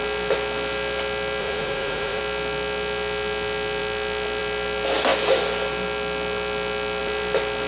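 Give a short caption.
Residual hum and hiss of a phono preamp and power amplifier, played through loudspeakers with the volume turned up and no record playing.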